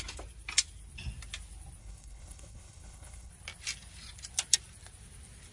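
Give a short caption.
A scattering of short, sharp clicks and taps, about seven in all, from fishing rods and spinning reels being handled and lifted out of a car's rear cargo area, over a steady low rumble.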